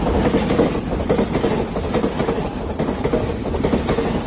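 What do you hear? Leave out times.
Electric express train passing close at speed: a loud rushing rumble with its wheels clacking over the rail joints.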